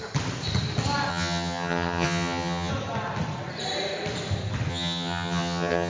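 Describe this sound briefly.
Volleyballs being struck and passed during a warm-up drill: repeated irregular slaps of hands and forearms on the ball, echoing in a large gym hall, with players talking and calling out throughout.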